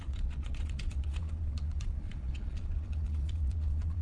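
Typing on a computer keyboard: a quick, uneven run of key clicks, heard over a steady low hum.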